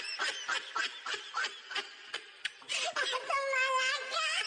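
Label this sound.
laughter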